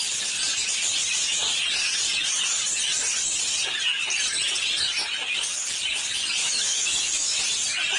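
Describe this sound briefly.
Budgerigars chattering and warbling continuously: a dense, unbroken stream of fast chirps and squeaky notes.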